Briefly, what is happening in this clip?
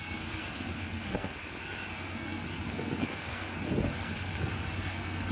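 John Deere row-crop tractor engine running steadily under load as it pulls a PTO-driven pull-type combine through the field.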